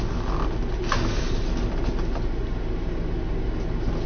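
Clear plastic bag crinkling briefly about a second in as hands handle a bagged football helmet in its box, over a steady low hum of room tone.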